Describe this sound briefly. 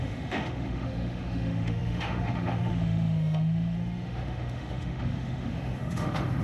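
Sumitomo SH210 hydraulic excavator's diesel engine working under load as it digs, its pitch rising and falling with the hydraulic moves, with scattered knocks and clanks from the bucket and boom.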